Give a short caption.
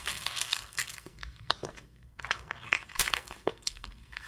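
Crinkling and crackling of the thin plastic shell of a fruit-shaped jelly candy as it is peeled and squeezed open in the hands.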